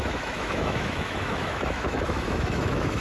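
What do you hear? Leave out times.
Wind buffeting the microphone: a loud, uneven rumble and rush that rises and falls.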